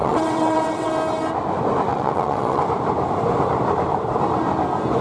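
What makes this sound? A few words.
train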